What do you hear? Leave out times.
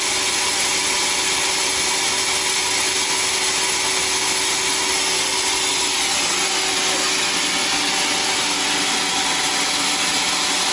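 Homemade sawmill running steadily, its motor and blade giving an even hum and whir.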